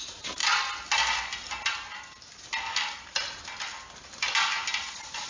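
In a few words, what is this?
chain hoist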